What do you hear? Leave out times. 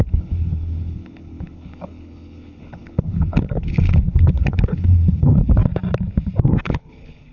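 Small speedboat's outboard motor running at speed, with water splashing against the hull and repeated knocks and rubbing from the camera being handled on its mount.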